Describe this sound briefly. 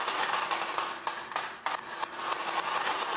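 Many glass marbles rolling down wavy grooves in a wooden track: a steady rolling rattle with many small clicks as the marbles knock together and drop into a plastic toy truck bed.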